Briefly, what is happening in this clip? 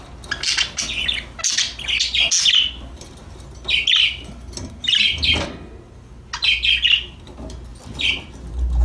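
Pet budgerigars chirping in quick, dense bouts of high chirps with short pauses between.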